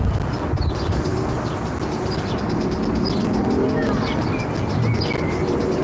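Outdoor ambience with small birds chirping faintly on and off over a low steady background, and one brief scratchy noise near the end.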